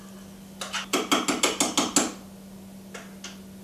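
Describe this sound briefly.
Kitchen clatter of things handled at a counter: one sharp knock.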